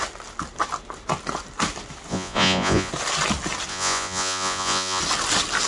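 Plastic shrink-wrap crinkling and tearing as it is pulled off a boxed doll outfit, with sharp snaps and knocks from handling the packaging; the loudest snap comes a little over two seconds in.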